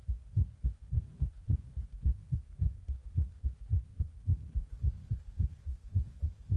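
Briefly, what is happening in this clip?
A human heart beating in a steady, regular rhythm of low lub-dub thumps, recorded after an energy drink and a hot bath.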